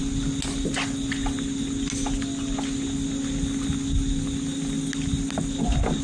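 Bass boat's bow-mounted trolling motor giving a steady low hum, with scattered sharp ticks and clicks from a rod being cast and a fishing reel being worked.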